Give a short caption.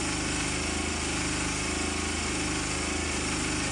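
An engine running steadily with an even, unbroken throb.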